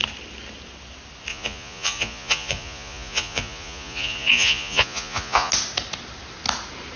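Light, irregular taps and clicks of fingertips and long painted fingernails, first on the diary page and then patting the face, sometimes several in quick succession.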